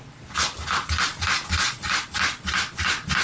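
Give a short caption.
A chef's knife slicing tomatoes on a plastic cutting board.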